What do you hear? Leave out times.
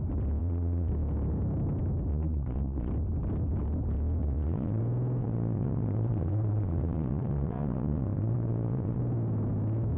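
Off-road mud-bog truck engine running very loud.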